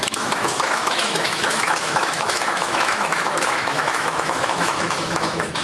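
A hall full of people applauding, many hands clapping at once, with crowd chatter underneath.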